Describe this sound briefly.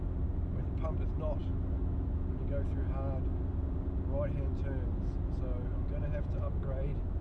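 A man talking over the steady low drone of a car cabin at road speed, the engine and tyre noise of the car being driven.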